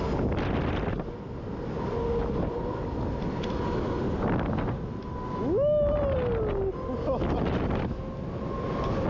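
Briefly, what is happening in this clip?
Wind rushing over a chest-mounted action camera's microphone as it swings through the air on a booster (propeller) thrill ride, with a steady whine running underneath.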